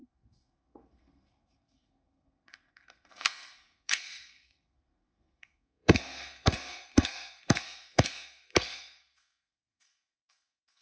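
Tokyo Marui Samurai Edge gas-blowback airsoft pistol: two sharp handling clacks, then six rapid shots about half a second apart, each a sharp gas report with the slide's blowback clack. The slide then stays locked open, the sign of an emptied magazine.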